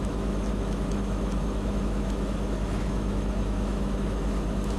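Steady electrical hum with a constant hiss, the background noise of the recording, with a few faint ticks.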